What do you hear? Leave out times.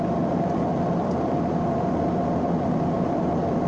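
Steady cabin noise of a Boeing 737-300 in flight: the CFM56 turbofans and rushing airflow make a loud, even roar with a constant whine, heard from inside the cabin at a window seat.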